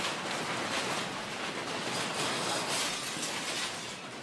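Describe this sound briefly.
Loud rumbling and rattling of buildings and street fittings shaking in an earthquake.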